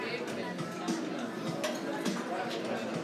Indoor ambience of a cafe in north of Tehran